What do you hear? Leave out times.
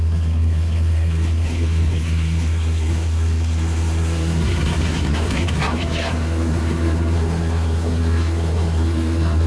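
Boat's outboard motor running steadily at speed, a loud, even low drone under way.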